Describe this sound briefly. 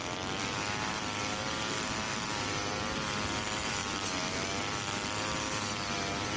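Engine-driven brush cutter running at high revs, its pitch sagging briefly and recovering several times as the cutting head takes load.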